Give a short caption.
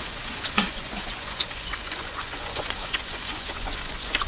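Beef sizzling steadily on a metal dome grill pan over a portable gas stove, with scattered light clicks of chopsticks and bowls and a few brief murmurs.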